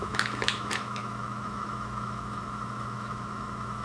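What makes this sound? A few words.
foil wrapper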